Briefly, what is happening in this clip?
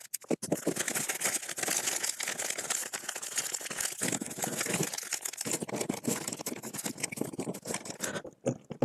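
Folded paper rustling and crinkling as hands handle and glue it, with a glue stick rubbing over the paper flaps and many small clicks and taps.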